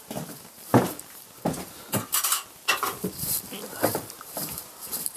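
Metal tools and parts being handled: an irregular string of sharp clinks and knocks, the loudest about half a second in.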